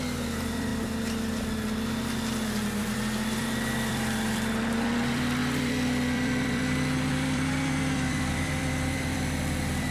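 Walker T25i ride-on mower running steadily under load while it vacuums up leaves, its engine note dipping slightly about half a second in and picking back up around halfway, with a steady high whine above it.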